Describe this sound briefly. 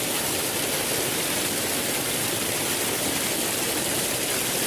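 Flowing water rushing steadily, with no change in level and no other sounds standing out.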